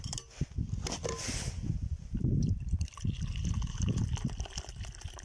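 A few clicks and knocks, then, about halfway through, hot drink poured in a steady trickle from a stainless-steel vacuum flask into its metal cup, over a low rumble.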